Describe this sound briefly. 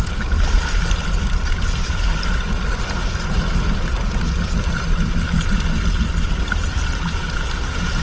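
Yamaha boat motor running steadily under way, with water rushing past the hull.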